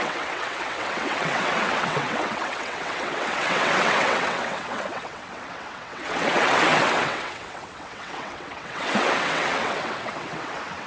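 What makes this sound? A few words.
sea waves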